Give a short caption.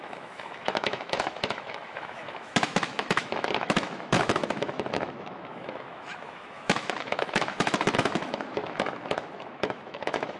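Aerial fireworks bursting in dense volleys of bangs and crackling, with short lulls between the volleys.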